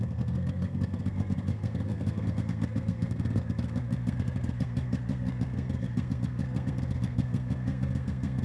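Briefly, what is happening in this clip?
Yamaha V Max 500 XT snowmobile's 500cc twin-cylinder two-stroke engine, just started for the season's first run, idling steadily.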